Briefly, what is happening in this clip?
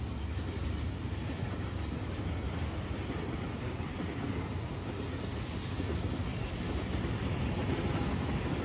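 BNSF diesel freight train passing close by.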